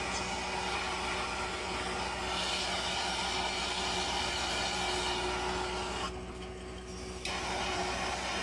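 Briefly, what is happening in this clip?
Handheld gas torch burning with a steady rushing hiss, shrinking heat-shrink tubing over crimped well-pump wire splices.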